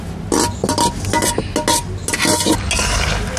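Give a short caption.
A flat metal spatula clanking and scraping against an iron kadai as chicken and potatoes are stirred, with a sizzle of frying.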